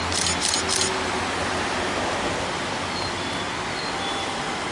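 Aoimori Railway 701 series two-car electric train approaching in the distance, a faint steady running rumble. Three sharp clicks come within the first second.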